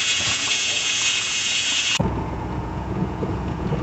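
A steady hiss of outdoor background noise cuts off sharply about two seconds in. It gives way to the low, steady rumble of a motorhome's cabin on the road.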